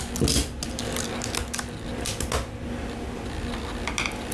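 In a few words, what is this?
repair tools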